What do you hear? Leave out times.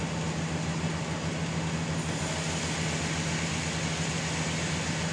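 Sawmill machinery running steadily, with a constant low hum over a hiss.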